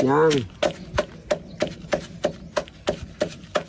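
A knife chopping food on a wooden board with steady sharp knocks, about three a second.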